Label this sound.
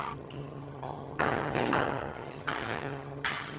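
ping-pong ball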